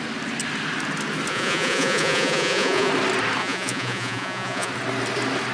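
Spark plug wrench being turned in the plug well of an Opel 1.4 engine, giving a few light metal clicks. Under them is a background rush that swells around the middle and eases off.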